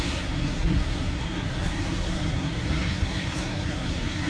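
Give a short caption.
SAB Goblin 380 electric RC helicopter in flight: a steady drone from its spinning rotor blades and motor.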